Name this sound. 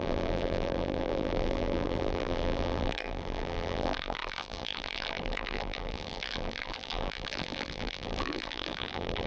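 tow chain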